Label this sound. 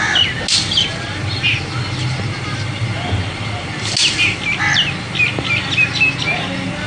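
bird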